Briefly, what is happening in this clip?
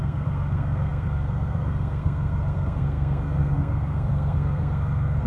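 Light single-engine airplane's piston engine and propeller running at taxi power, a steady drone that grows gradually louder as the plane taxis closer.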